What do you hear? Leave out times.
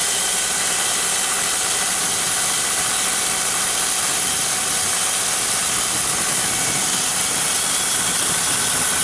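Engine running steadily to drive a grain auger, with shelled corn pouring from a grain truck into the auger hopper as a steady rush over the engine.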